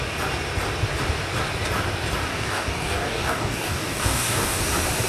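Baldwin 2-10-0 Decapod steam locomotive No. 90 and its freight train rolling steadily, with repeated light clicks of wheels over the rails. About three and a half seconds in, a hiss of steam starts and lasts around two seconds.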